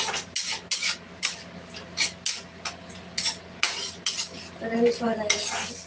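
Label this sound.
spoon and pan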